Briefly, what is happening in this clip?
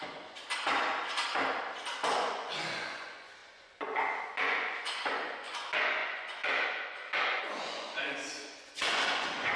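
Loaded barbell and iron plates clanking and knocking during close-grip board presses.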